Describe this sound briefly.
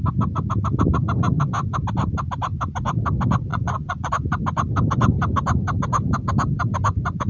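Chukar partridge calling.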